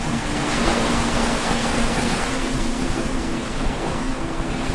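Small surf breaking and washing up the sand at the water's edge, with wind buffeting the microphone. A steady low drone runs underneath.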